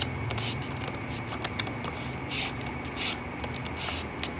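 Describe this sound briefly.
Crisp rustling of a US one-dollar bill being folded in half and creased between the fingers, in short separate rustles.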